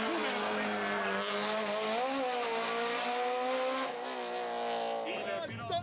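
Race car engine held at high revs, its pitch rising slightly midway, then falling away in the last second or so.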